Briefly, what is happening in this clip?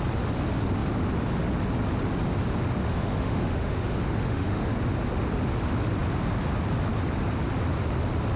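Piper PA-28-161's four-cylinder Lycoming engine and propeller running steadily during the climb-out, a loud even drone with no change in pitch.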